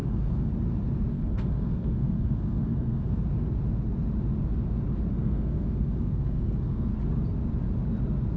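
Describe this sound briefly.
Steady cabin noise inside an Airbus A330-300 airliner in flight: an even drone of engines and airflow, heaviest in the low range. A few faint clicks sound here and there above it.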